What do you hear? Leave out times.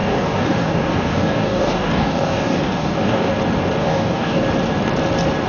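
Cabin noise of an Airbus A320 taxiing: a steady rumble from the engines and airframe with a steady whine running through it.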